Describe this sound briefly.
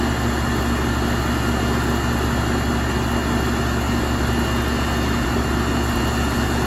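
2001 York central air conditioner's outdoor condensing unit running: the condenser fan turning and the compressor running, a steady hum with a low drone underneath.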